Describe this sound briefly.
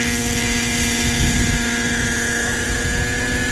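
Thunder Tiger Raptor 50 radio-controlled helicopter hovering low.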